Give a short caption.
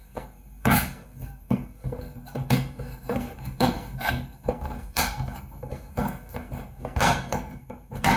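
Leatherman Surge's lever-type can opener punching and prying its way around the rim of a tin can.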